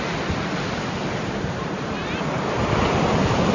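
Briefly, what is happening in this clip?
Ocean surf washing up a flat sandy beach.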